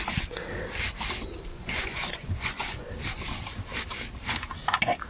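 A 2 mm Allen key turning a small hex bolt out of the armrest mechanism: faint, irregular scrapes and light ticks of metal on metal, with a few louder clicks near the end.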